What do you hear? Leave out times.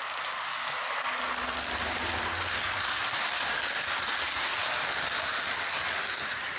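HO scale Electrotren S-114 model train running past on the track.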